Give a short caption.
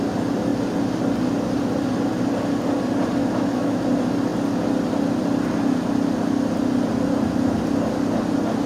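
Ship lift's drive machinery running: a steady, even hum with a strong low drone and a fainter higher tone above it.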